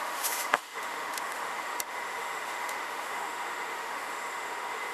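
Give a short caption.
Steady electrical hum with a few light clicks and rustles from small tools and parts being handled on a workbench. The hum breaks off and changes abruptly several times.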